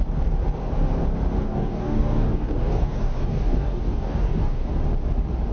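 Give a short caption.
Chevrolet Corvette C5 Z06's LS6 V8 driven hard around a race track, heard from inside the cabin. The engine note climbs in pitch several times under acceleration and drops back between pulls, over steady road and wind noise.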